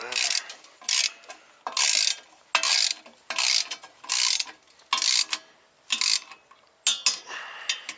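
Torque wrench's ratchet head with a 17 mm socket on an extension, ratcheting in short repeated strokes a little more than once a second as nuts are tightened to 44 ft-lb.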